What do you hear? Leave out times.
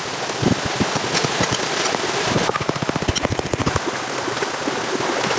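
Rain falling steadily.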